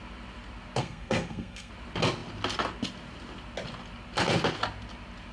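Irregular knocks and rubbing sounds of a camera being handled and moved about, with the loudest cluster a little past the middle.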